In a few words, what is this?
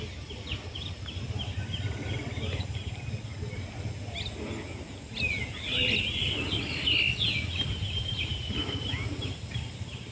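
bird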